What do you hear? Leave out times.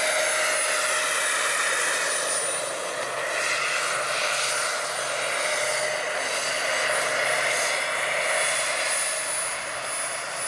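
Small gas-turbine engine of a large radio-controlled Bell 412 model helicopter running, a high steady whine over a loud rushing hiss.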